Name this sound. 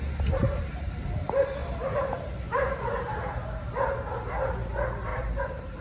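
dog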